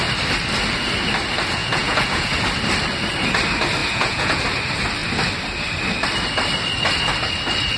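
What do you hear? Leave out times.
New York City Subway train running on an elevated steel structure, its wheels clattering over the rails with many sharp clicks.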